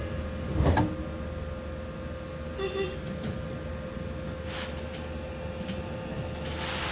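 Inside a Meitetsu 3150 series train car standing at the station, the sliding doors close with a thump about half a second in. A steady hum follows, and a hiss starts near the end.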